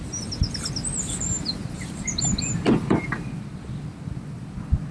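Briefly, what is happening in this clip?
Small birds singing in quick repeated high chirps over a low outdoor rumble.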